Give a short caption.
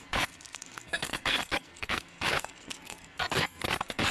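Metal coins dropped one after another from a hand onto a pile on a cloth, clinking against each other in an irregular run of clicks.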